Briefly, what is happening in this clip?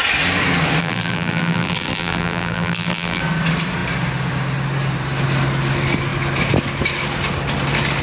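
Street traffic.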